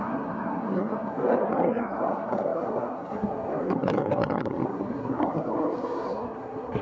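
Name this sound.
jet aircraft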